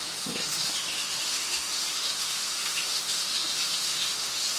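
Snakehead fish pieces sizzling steadily in hot mustard oil in a frying pan, with light crackling, as they are shallow-fried.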